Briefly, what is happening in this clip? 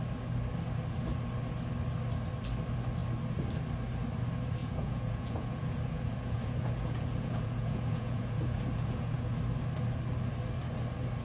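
Steady low mechanical hum with a few faint scattered ticks.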